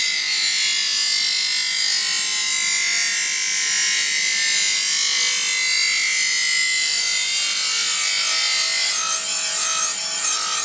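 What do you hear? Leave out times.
Steel sword blade held against an abrasive wheel spun by an electric motor.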